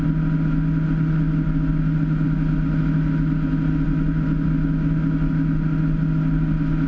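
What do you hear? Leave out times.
Motorcycle engine running at a steady cruise, a constant drone mixed with wind and tyre noise.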